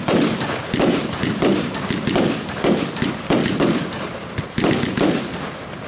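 Lesli 'Atomic Sisters' compound fireworks cake firing shot after shot: a rapid series of sharp bangs, about two a second, each with a short echo, thinning out near the end.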